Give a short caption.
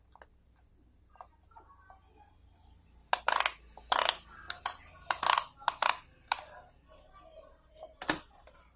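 Silicone pop it fidget toys being pressed, their bubbles popping with sharp clicks.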